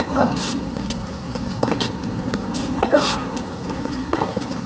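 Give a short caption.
Tennis rally on a hard court.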